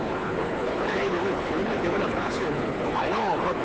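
Loud, continuous voices whose pitch rises and falls, with no clear words.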